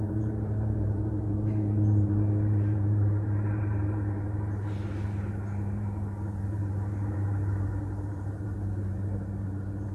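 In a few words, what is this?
mechanical hum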